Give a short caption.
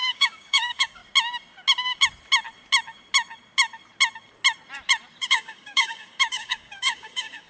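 Eurasian coot calling: short, sharp notes repeated in ragged series, often in quick pairs and threes.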